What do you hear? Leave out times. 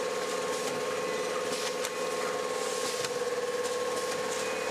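Four-lane automatic vertical packing machine running.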